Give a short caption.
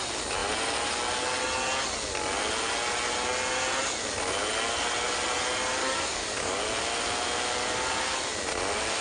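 Stihl 070 two-stroke chainsaw ripping lengthwise through a log under load.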